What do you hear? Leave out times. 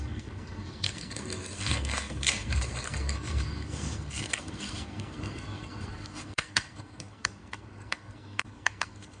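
Plastic toy kitchen pieces being handled and set down on a cloth-covered table: scattered light clicks, taps and scrapes of hard plastic, over a low background hum.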